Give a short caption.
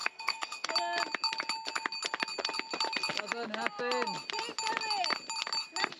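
A cowbell rung continuously with rapid strikes, its ringing tone held steady underneath. A few brief calls from voices come through.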